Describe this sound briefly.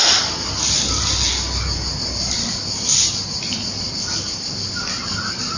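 Small plastic sprinkle container with a flip-top cap being handled and opened.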